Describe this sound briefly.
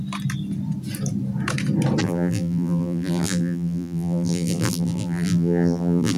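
Sheets of printed paper rustling, sliding and being laid down onto piles.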